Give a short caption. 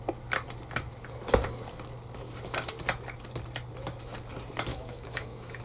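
Hands handling small parts on a workbench, working among an RC buggy's parts and wiring.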